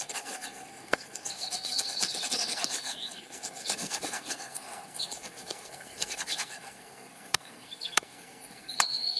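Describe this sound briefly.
A large knife scraping and cutting through a whole pomfret on a wooden stump block, with sharp knocks each time the blade hits the wood, repeated irregularly throughout.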